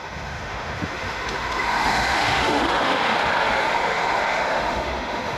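A car passing close by on the street: the hiss of its tyres and engine swells to its loudest about two and a half seconds in, then fades away with a slight drop in pitch.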